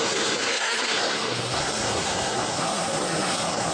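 Steady rushing of wind and water aboard a sailboat under way, with a faint steady tone coming in about two seconds in.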